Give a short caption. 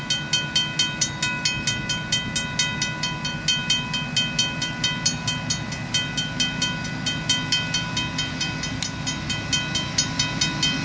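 Western Cullen Hayes mechanical level crossing bell ringing with rapid, regular strikes.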